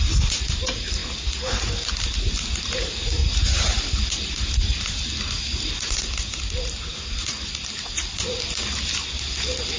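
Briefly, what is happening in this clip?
Close-up eating sounds: chewing and small wet mouth clicks as charcoal-grilled gizzard shad is picked apart by hand and eaten, with scattered sharp crackles.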